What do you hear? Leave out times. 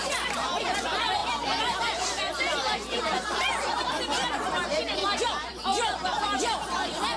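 Several women talking and exclaiming over one another at once, a jumble of overlapping voices with no single clear speaker.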